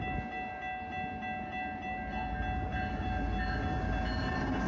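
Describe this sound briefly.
Metra commuter train passing a grade crossing, over a steady crossing bell.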